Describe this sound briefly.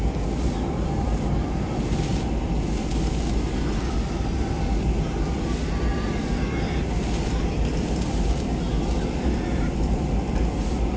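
Road and wind noise from a moving car: a dense low rumble with gusty hiss.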